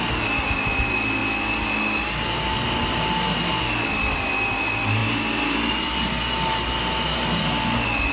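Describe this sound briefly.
G-Tech AirRam 2 cordless upright vacuum cleaner running steadily, heard close up from the machine itself.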